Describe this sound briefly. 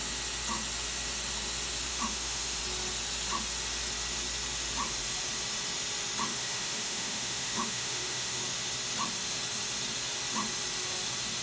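Datron M8 Cube CNC machine running with its dispensing head tracing over a part.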